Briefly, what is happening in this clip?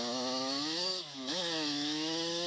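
Freshly rebuilt Kawasaki KX125 two-stroke single-cylinder dirt bike engine under way, revving up and dropping back over and over.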